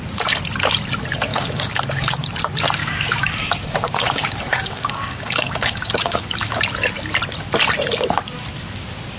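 Water splashing and sloshing in a plastic basin as a whole raw chicken is rubbed and turned in it by hand, in quick irregular splashes that die down about eight seconds in.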